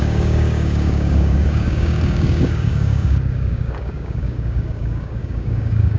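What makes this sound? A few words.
motorcycle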